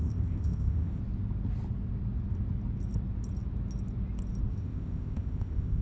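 A dog licking: quick wet clicks in scattered clusters over a steady low rumble.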